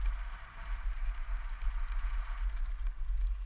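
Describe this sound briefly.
Wind buffeting a helmet-mounted action camera on a fast mountain-bike descent, a steady heavy rumble, with the bike's tyres rattling over a dirt and gravel trail in waves that swell and fade.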